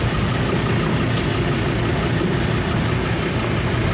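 Steady low rumble and hiss of outdoor background noise, with no distinct events.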